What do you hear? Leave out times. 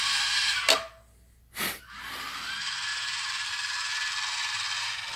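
Electric drive motor and gears of a 1/12-scale Dickie Fendt Vario 926 radio-controlled toy tractor, run on a 12-volt battery, whirring with a high whine.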